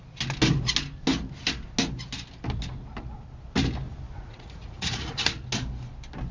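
Pogo stick and feet knocking on a playground's coated metal steps and deck: a run of sharp, uneven knocks, at times about three a second.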